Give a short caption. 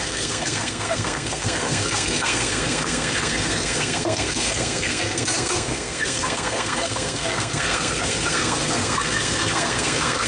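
Kitchen tap running into a stainless steel sink and a water-filled steel bowl, splashing as dishes are rinsed by hand, with a few sharp knocks of dishes being handled.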